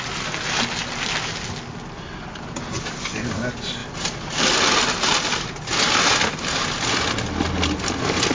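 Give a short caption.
Bubble wrap and paper packing rustling and crinkling in several short bursts as items are lifted out of a cardboard box, with a few low murmurs between them.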